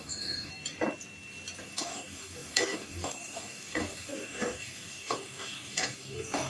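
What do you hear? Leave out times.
Sliced onions frying in hot oil in a non-stick kadai, with scattered sizzling crackles while a spatula stirs them.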